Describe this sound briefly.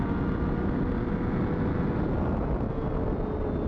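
Honda CBR600RR inline-four engine running at steady freeway speed under a heavy rush of wind noise. The engine note holds steady.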